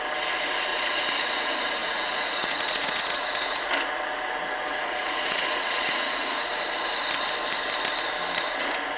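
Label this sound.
wood lathe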